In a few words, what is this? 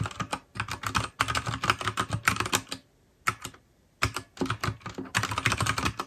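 mechanical keyboard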